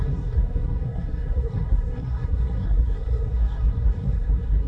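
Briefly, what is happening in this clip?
Steady low engine and road drone heard from inside a car in slow traffic.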